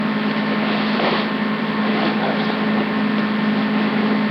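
Steady electrical hum with a faint hiss underneath: the background noise of a webcam microphone, with no other clear sound.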